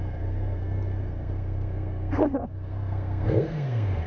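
Triumph Street Triple S 660 three-cylinder engine running steadily under way, heard from the rider's position. The revs drop briefly in a falling pitch near the end.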